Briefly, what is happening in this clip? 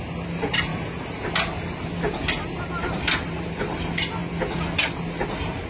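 Old single-cylinder stationary engine with two large spoked flywheels running slowly, driving a tubewell pump.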